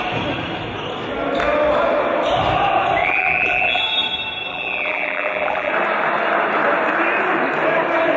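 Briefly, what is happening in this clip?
Handball bouncing and being played on a wooden sports-hall floor, with voices calling out and echoing in the hall.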